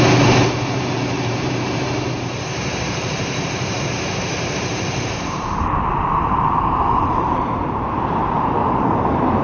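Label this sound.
road traffic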